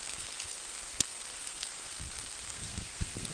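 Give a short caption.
Heavy tropical downpour: a steady, even hiss of rain falling on foliage and a wet road.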